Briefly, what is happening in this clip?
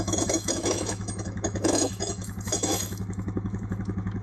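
ATV engine idling steadily.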